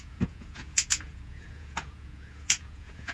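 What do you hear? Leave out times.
Scattered clicks and light metallic taps of hand tools working on the gearbox bolts.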